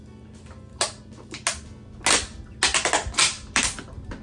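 Thin plastic crinkling and crackling as it is handled: a string of sharp, irregular crackles about a second apart, bunching closer together in the second half.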